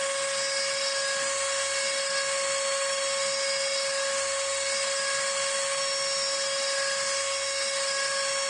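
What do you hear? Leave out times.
A Shapeoko 2 CNC machine's rotary-tool spindle runs at a steady high whine while its fine engraving bit cuts letters into soft wood.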